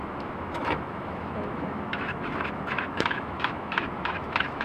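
Quick run of light utensil strokes from hand food preparation at a camp table, about three or four a second, starting about halfway through over a steady hiss.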